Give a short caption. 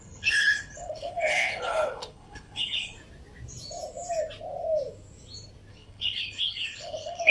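Caged red-whiskered bulbul singing short, bright chirping phrases at irregular intervals.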